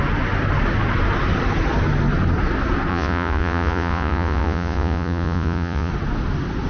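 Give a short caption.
Street traffic.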